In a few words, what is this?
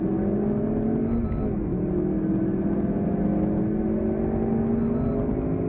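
car engine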